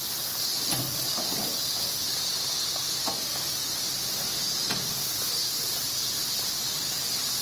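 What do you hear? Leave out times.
A chained stainless-steel ball feeder clanking, its chain rattling, as a brown bear paws, mouths and rolls it for the treat inside: a handful of scattered metallic knocks and clatters over a steady high hiss.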